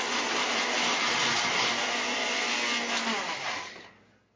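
Blender running loud, grinding graham crackers into crumbs, then switched off about three and a half seconds in and spinning down to a stop.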